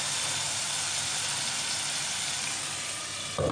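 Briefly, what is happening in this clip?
Prawns sizzling in a nonstick frying pan with a wet masala just thinned with water, the sizzle slowly dying down.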